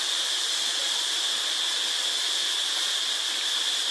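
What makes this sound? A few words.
hiss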